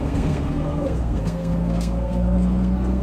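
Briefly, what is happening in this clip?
Cabin sound of a 2008 Hyundai New Super AeroCity low-floor city bus under way, heard at the rear exit door: a steady engine drone over low road rumble.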